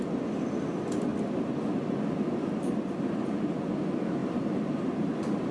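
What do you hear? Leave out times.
A 115 series electric multiple-unit train, heard from inside its MT54-motored car, running along the line with a steady rumble of wheels and running gear.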